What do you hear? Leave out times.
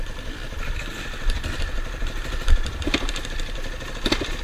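Yamaha dirt bike's engine running under way, with clatter from the bike over rough trail.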